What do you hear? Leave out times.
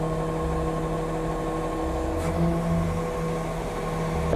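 Rear-loading garbage truck's hydraulics lowering the tailgate, a steady machine whine of several held tones over the running truck engine.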